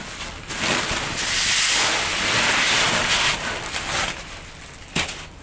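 Cleaned bulgur grain poured from a wooden sieve into a plastic sack: a rushing hiss of grain lasting about three seconds, then a single sharp knock about five seconds in.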